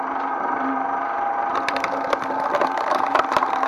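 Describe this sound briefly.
Twin-shaft shredder running with a steady motor and gearbox hum.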